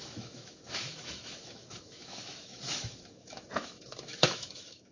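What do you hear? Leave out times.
Scattered light knocks and clicks of kitchen handling as a paper plate is set on the counter and the air fryer basket is brought over.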